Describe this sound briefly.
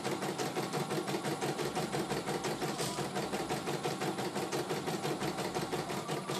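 CNY E900 computerized embroidery machine stitching a design, its needle running in a rapid, even rhythm of strokes.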